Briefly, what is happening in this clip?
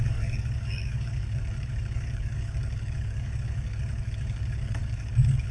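Land Rover Discovery 2's Td5 five-cylinder turbodiesel idling with a steady low rumble.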